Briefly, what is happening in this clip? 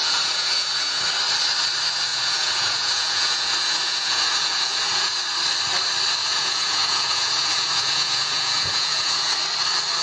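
Electric angle grinder running continuously as its disc grinds the steel of a machete blade.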